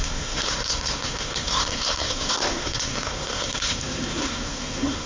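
A foil trading-card pack being torn open, its wrapper crinkling in a run of crackles for about four seconds, loudest about two seconds in.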